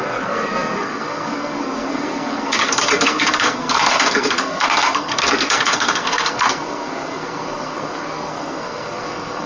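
Rapid typing on a computer keyboard for about four seconds, a quick run of key clicks that ends with one louder keystroke.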